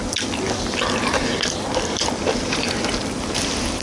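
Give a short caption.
Close-up crunching and chewing of a crispy Korean kimchi pancake (kimchijeon), heard as many short sharp crackles.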